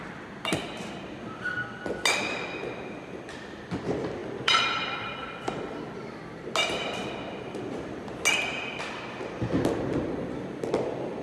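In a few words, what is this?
baseball bat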